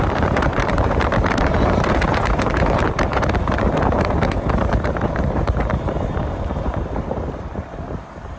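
Wind rushing over the microphone through an open window of a moving car, with road and tyre noise on a wet road and a crackle of buffeting; it quietens near the end.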